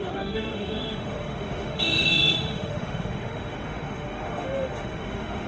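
Street traffic noise with a short car horn honk about one and a half seconds in, and a fainter honk near the start.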